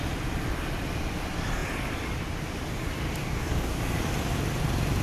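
Steady city traffic noise heard while moving along the road: scooter and car engines mixed with rushing air, with no single event standing out.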